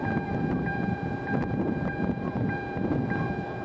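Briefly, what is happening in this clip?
Strong gusty wind buffeting the microphone in a thunderstorm's inflow, with a thin steady high-pitched tone running underneath.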